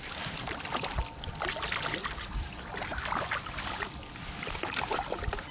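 Water splashing and lapping against a plastic fishing kayak's hull, with scattered small clicks and knocks.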